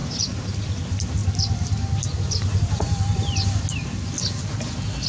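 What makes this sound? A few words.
animal chirps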